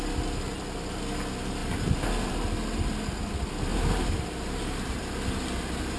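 Porsche Cayman's engine running at low revs as the car creeps slowly out of a parking space.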